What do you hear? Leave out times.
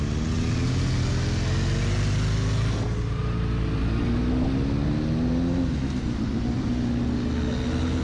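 Motorcycle engines running close by as bikes pass at low speed, their pitch rising and falling with the throttle several times. A steady drone of traffic runs underneath.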